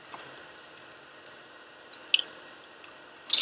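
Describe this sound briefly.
Aquarium air stone bubbling with a faint steady hiss and a few scattered small clicks.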